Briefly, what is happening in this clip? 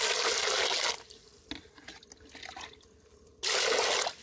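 Cut green eggplant pieces clattering into a metal pot.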